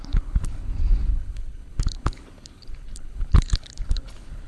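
Thin ear pick scraping and poking inside a binaural microphone's silicone ear for ear-cleaning ASMR, giving irregular close crackles and clicks. The sharpest clicks come near the end.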